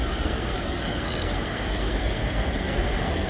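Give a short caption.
Steady outdoor background noise, a low rumble under an even hiss.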